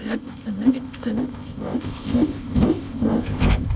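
A metal chair dragged across a concrete floor, its legs scraping and juddering in a repeated rising grind about twice a second. A heavy thud comes near the end.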